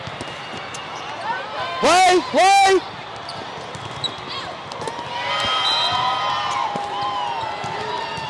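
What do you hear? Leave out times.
Volleyball rally in a large, echoing hall: a steady hubbub of many overlapping voices, with the thuds of the ball being hit.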